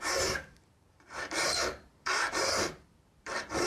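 A saw file rasping across the teeth of a handsaw during sharpening, four strokes a little over a second apart.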